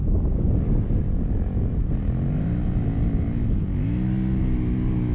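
Dirt bike engine revving under load as it climbs a steep sand slope. The pitch rises about halfway in, dips briefly, climbs again and holds, then falls away near the end. Heavy wind buffets the microphone throughout.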